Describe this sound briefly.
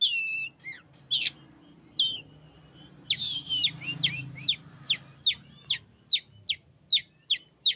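Caged long-tailed shrike singing actively: a varied run of high whistles and chattering notes.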